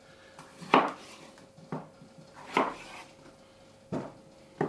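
A kitchen knife cutting potatoes on a wooden cutting board: five sharp knocks of the blade through the potato onto the board, roughly one a second, as the potatoes are quartered and the pieces dropped into a plastic bowl.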